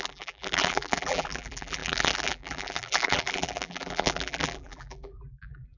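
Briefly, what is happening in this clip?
Foil trading-card pack wrapper crinkling and crackling as hands tear it open and pull the cards out.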